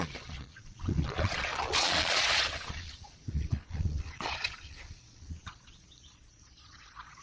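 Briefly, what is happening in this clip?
Muddy water sloshing and splashing as an aluminium basin is scooped and swirled through a shallow puddle.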